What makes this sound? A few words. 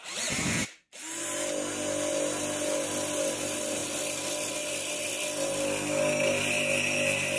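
bench grinder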